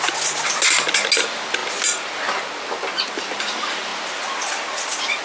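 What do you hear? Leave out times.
Scattered light clicks and taps from small hard objects being handled on a workbench.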